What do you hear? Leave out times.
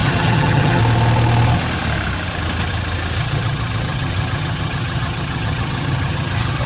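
A JCB 3DX backhoe loader's diesel engine runs steadily under hydraulic load, rising and falling in strength as the backhoe arm works the loaded bucket.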